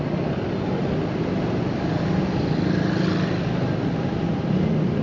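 Motorbike engine running at low speed in street traffic, heard from the rider's seat with road noise; the engine note grows a little stronger near the end.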